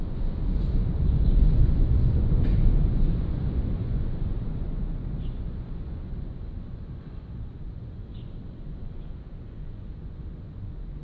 午沙村, Beigan Township - Abandoned waiting room
Abandoned waiting room, Small village, Sound of the waves
馬祖列島 (Lienchiang), 福建省 (Fujian), Mainland - Taiwan Border